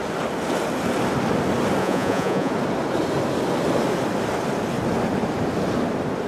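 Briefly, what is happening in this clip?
Ocean surf breaking in a rough inlet.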